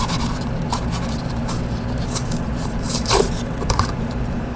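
Hands slowly tearing and handling the cardstock of a "Dare to Tear" trading card: faint scratches and rips, with a sharper scrape just over three seconds in and a click about a second later. A steady low hum runs underneath.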